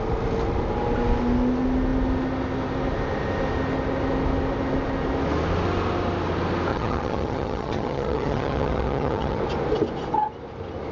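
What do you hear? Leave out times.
Crawler bulldozer's diesel engine running steadily under load as it pushes dirt and rock.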